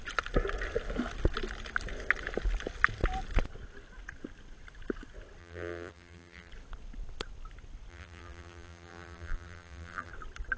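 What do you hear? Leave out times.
Water sloshing and gurgling, recorded underwater, with many scattered sharp clicks and crackles.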